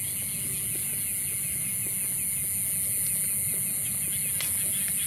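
Night insects calling: a loud, steady, very high-pitched buzz with rapid, evenly repeated chirps, over a low rumble. A single sharp click comes near the end.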